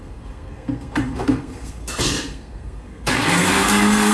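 A few clicks and knocks as the mixer grinder jar is set in place, then about three seconds in the mixer grinder's motor starts, its hum rising briefly as it comes up to speed and then running loud and steady. It is grinding roasted coconut masala with a little water.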